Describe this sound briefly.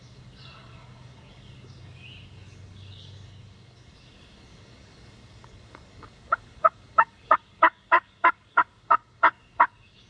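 Turkey yelping.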